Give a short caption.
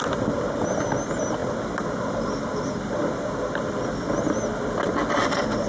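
A sparrowhawk plucking and tearing at a freshly killed pigeon.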